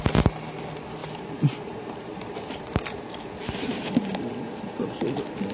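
Rustling, tapping and clicking of a small cardboard doughnut box as a pet rat rummages inside it, with a quick cluster of sharp clicks just after the start and scattered taps and scrapes after.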